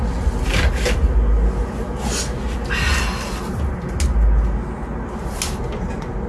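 Hands handling soil, pots and newspaper on the work table: irregular short rustles and scrapes over a low rumble, with the camera being handled near the end.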